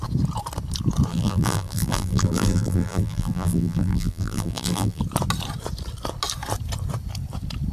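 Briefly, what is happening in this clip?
Close chewing and lip-smacking of a man eating with his fingers, picked up by a clip-on microphone on his shirt.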